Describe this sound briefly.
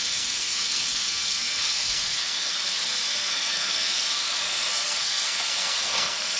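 Plasma cutter cutting steel: a loud, steady hiss of the torch's air and arc that starts abruptly.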